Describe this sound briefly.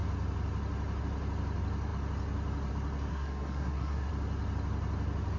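Large truck's engine running, heard from inside the cab as a steady low drone, with a few faint clicks.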